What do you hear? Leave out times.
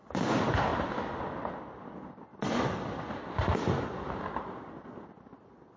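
Aerial fireworks shells bursting one after another.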